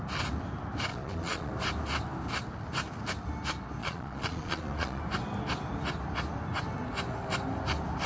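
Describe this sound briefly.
Shogun 'Disco Flash' ground fountain firework: a sparking fuse.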